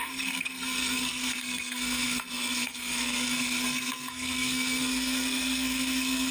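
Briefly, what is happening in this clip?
Isotov TV3-117 helicopter turboshaft engine in a modified pulling tractor, running with a loud rushing roar and a steady high whine.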